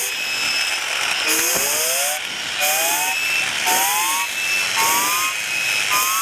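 Sbabam Tornado blow-powered toy cars being blown into hard through their turbos: puffs of rushing breath, each with a whistling tone that glides up in pitch. The puffs come about once a second, and each whistle starts higher than the last.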